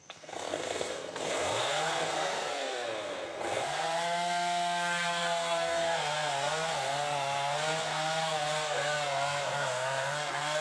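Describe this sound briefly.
Chainsaw cutting into timber, its engine revving up and down.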